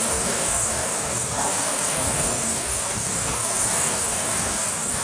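Concept2 rowing machine's air-resistance fan flywheel spinning, a steady whooshing rush of air.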